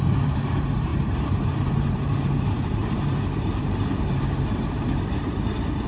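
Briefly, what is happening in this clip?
Bizon Z056 Super combine harvester at work cutting and threshing grain: its SW-400 six-cylinder diesel runs steadily under load together with the threshing and cutting machinery.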